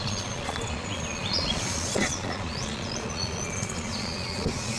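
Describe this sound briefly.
Wild songbirds chirping and calling, many short high calls over a steady outdoor background.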